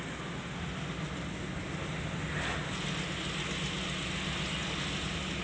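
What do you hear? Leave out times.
Steady engine and road noise from inside a moving car's cabin, with a constant low hum and a rushing wash of tyre and wind noise.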